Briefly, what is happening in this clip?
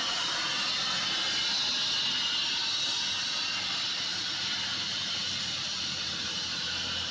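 Tadano mobile crane truck's diesel engine working under load through a hairpin climb, with a loud jet-like whine over the engine that is likened to an aircraft.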